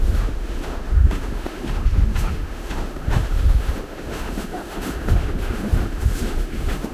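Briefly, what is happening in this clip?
Footsteps on packed snow, a steady run of faint crunching clicks as someone walks.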